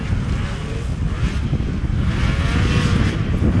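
Snowmobile engine running through a slalom, its pitch rising and falling as the rider turns, over a steady low rumble.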